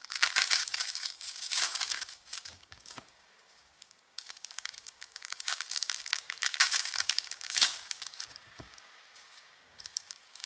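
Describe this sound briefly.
Foil trading-card packs being torn open and crinkled by hand, one after another.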